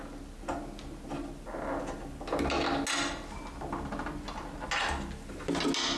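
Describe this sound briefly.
Irregular clunks, knocks and rattles of drum-kit hardware being handled and adjusted, stands and mounts loosened, moved and tightened.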